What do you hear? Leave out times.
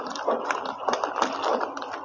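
Paper rustling with many small irregular taps and clicks as sheets and small objects are handled on a desk.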